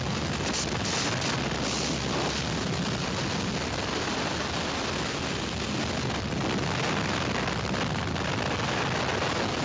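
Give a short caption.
Skydiving freefall.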